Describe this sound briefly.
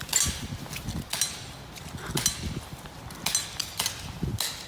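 Airsoft pistol shots.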